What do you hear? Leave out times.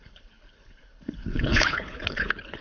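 A scuba diver breathing through a regulator underwater: a hissing inhale through the demand valve.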